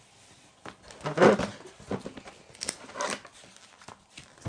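A paper LEGO instruction booklet being handled and flipped, rustling. The loudest rustle comes about one and a half seconds in, with a couple of smaller ones around three seconds.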